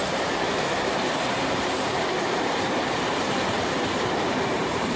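Passenger train coaches running past on the rails: a steady, loud rush of wheels on track.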